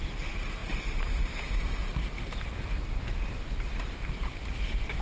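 Steady low wind rumble on the microphone aboard a sailing boat at sea, with a few faint clicks as scuba gear is handled. The sharpest click comes near the end.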